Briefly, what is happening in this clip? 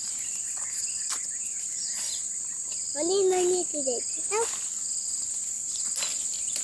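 Insects buzzing steadily and high-pitched in the surrounding vegetation.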